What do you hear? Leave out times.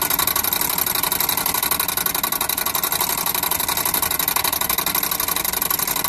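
Gamewell fire alarm punch register and alarm box mechanism running through an alarm cycle: a steady mechanical whirring rattle.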